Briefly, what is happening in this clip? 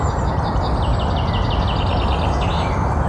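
Outdoor ambience.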